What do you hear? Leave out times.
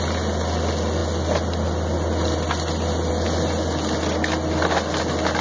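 Kubota SVL90-2 compact track loader's diesel engine and hydraulics running hard, driving a Fecon forestry mulcher head.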